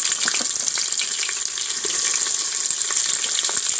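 Sliced onions sizzling in hot oil in a pressure cooker: a steady frying hiss with scattered small crackles.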